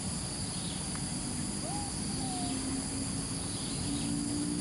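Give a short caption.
Insects trilling steadily in a high, even chorus, with repeated short chirps.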